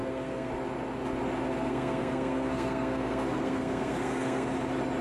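Harvest Right home freeze dryer running in its freezing stage: a steady mechanical hum from its refrigeration unit, with several fixed low tones, growing slightly louder about one and a half seconds in.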